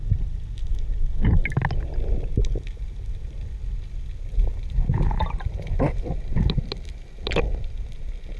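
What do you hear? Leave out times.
Underwater sound of a diver moving with a speargun: low water rumble with scattered knocks.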